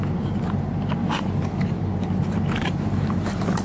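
Light scattered clicks and crackles of a cardboard perfume box being opened by hand, its flaps pulled apart, over a steady low hum.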